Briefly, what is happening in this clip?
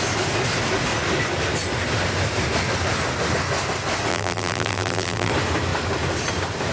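Freight train's cars rolling past, a steady, loud rumble of steel wheels on rail.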